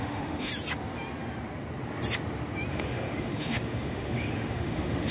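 A white-and-ginger cat mewing faintly a few times, in short mews that rise and fall. Five sharp, short clicks about every second and a half are the loudest sounds, over a steady low background hum.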